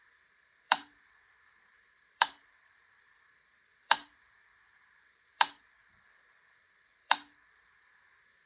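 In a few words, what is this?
metronome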